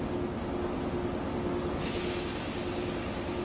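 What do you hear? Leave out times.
Blue JR Nanao Line local electric train pulling into the station: its wheels click over rail joints.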